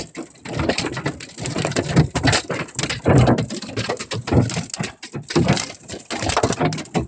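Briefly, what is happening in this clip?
Hail and rain pounding loudly on the metal of a pickup truck and camper, heard from inside the cab: a dense, irregular drumming that surges and eases with the gusts.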